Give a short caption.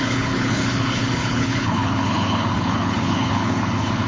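M109 Paladin self-propelled 155 mm howitzers firing.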